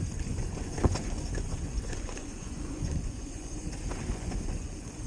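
Scott Ransom mountain bike rolling fast over a dirt forest trail: a steady rumble of tyres and wind noise, with sharp knocks and rattles from the bike over bumps, the loudest about a second in.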